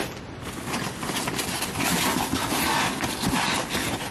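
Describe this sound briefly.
Rustling and handling sounds as a first-aid pouch of medicine packets and a nylon tennis racket bag are handled.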